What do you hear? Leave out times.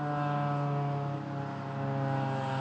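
Federal Signal 2001-130 rotating tornado siren winding down after its alert signal, its tone sliding slowly lower in pitch and fading.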